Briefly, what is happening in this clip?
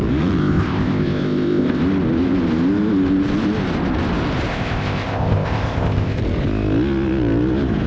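Husqvarna motocross bike's engine, heard close from the bike itself, revving up and down repeatedly as it is ridden hard round a dirt track, over a steady rush of wind noise.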